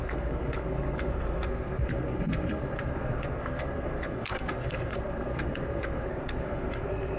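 A car's turn-signal indicator ticking evenly, about two ticks a second, inside the cabin over a low hum. It is joined by a dull thump and, a little before halfway, two sharper clicks.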